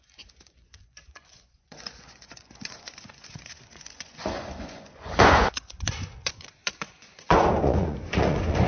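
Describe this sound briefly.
A spade scraping into a pile of soil and gravel and throwing it onto a metal sheet laid over a tandoor pit, sealing the pit.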